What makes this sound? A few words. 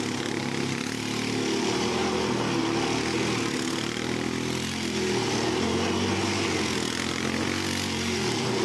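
ATV engine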